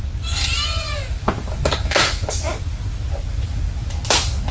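A cat meows once about half a second in, a short call that rises and falls. A few sharp clicks and taps follow, two of them loud: one about two seconds in and one near the end.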